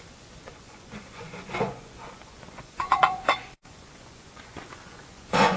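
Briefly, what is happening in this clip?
Sheet-metal parts of a Frontier portable wood stove being handled and fitted together.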